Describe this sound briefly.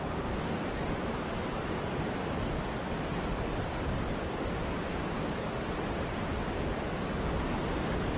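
Waterfall: a steady rush of falling water.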